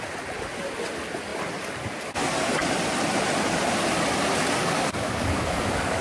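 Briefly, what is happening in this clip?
River water rushing steadily, its loudness jumping abruptly up and down several times.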